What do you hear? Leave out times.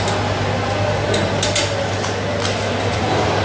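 Butcher's knife cutting up a hanging goat carcass, with irregular sharp clicks and knocks as the blade strikes bone and joints, several in quick clusters. A steady low machine hum runs underneath.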